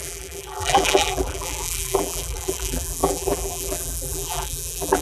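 Spatula stirring and scraping powdered spices (red chilli, turmeric, coriander, salt) into hot oil and onion paste in a pressure cooker, with a faint sizzle of the spices frying. A few irregular scrapes, the loudest about a second in.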